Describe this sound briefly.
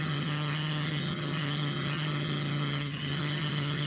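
A small petrol engine running steadily at high speed. Its speed dips briefly a few times.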